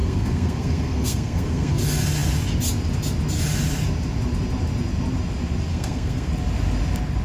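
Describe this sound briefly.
Electric commuter train heard from inside the carriage.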